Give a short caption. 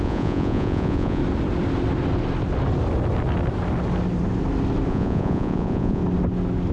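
Fishing boat running along the river under outboard power, its engine note steady, with wind buffeting the microphone and water rushing past the hull.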